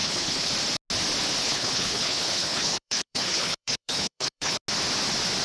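Hurricane wind and driving rain on a Hi-8 camcorder's microphone as a loud, steady hiss. The audio drops out to total silence for split seconds, once about a second in and several times between three and five seconds in.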